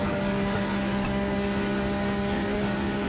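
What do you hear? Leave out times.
Ferrari 275 GTB's V12 engine under hard acceleration. Its pitch climbs through each gear.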